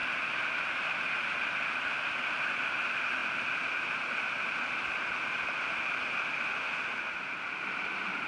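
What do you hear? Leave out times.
Small mountain-brook waterfall cascading over granite ledges.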